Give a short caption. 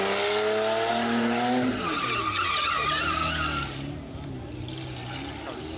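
BMW E30 3 Series saloon drifting in circles: its engine revs rise and fall again and again, and the rear tyres squeal on the tarmac.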